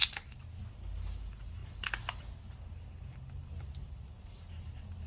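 Short, sharp clicks and taps of a small tool working at an iPad Pro 11's battery connector to disconnect it: one loud click just after the start, a short cluster of clicks about two seconds in, then a few faint ticks, over a steady low hum.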